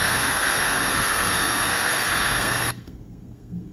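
Small loudspeaker driven by an ESP32 sound-playback board, playing a steady hiss-like noise track that cuts off suddenly about three seconds in. Afterwards only a few faint ticks are heard.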